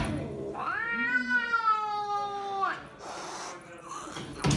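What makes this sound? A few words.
cat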